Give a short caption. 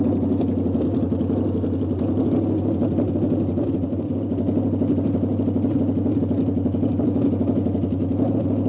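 An engine running steadily, its drone holding one pitch and level throughout.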